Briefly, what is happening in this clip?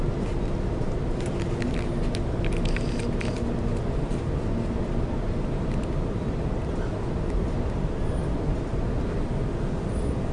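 Electric suburban train running between stations, heard inside the carriage.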